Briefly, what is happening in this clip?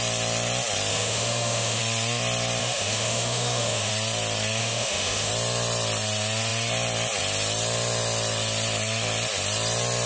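Small Stihl chainsaw running under load as it cuts lengthwise along a log.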